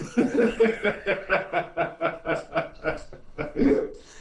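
A person laughing in one long run of quick snickering chuckles, about five pulses a second.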